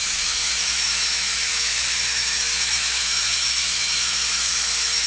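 Cordless drill running at a steady speed, spinning a foam buffing pad against ceramic stove glass to polish a stubborn haze off with compound: an even whine with a thin high tone over a hiss.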